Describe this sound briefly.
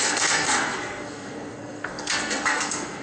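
Bolts being tightened on a conveyor's aluminium frame and steel leg bracket.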